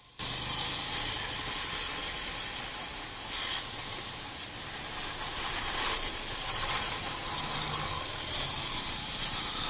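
Motorcycle on the move: a steady rush of wind and road noise over the bike's engine running beneath, cutting in abruptly just after the start.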